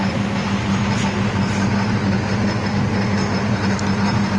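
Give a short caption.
Abdullah AE-900A 3.5 kg dough kneader running empty on its timer, its electric motor giving a steady, even hum.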